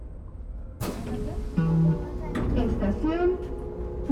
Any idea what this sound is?
Soundscapes > Urban
Public address system announcing arrival to Mezquitán train station in Guadalajara, México.